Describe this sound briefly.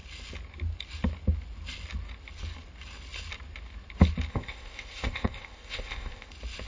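Footsteps and rustling through dry grass and brush, with a low rumble from wind and handling on a body-worn camera's microphone.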